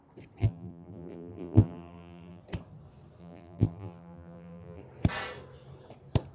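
A heavy canvas banner being unrolled by hand on asphalt, the roll knocking and clicking against the ground about once a second, with a short scraping rustle of canvas about four and a half seconds in.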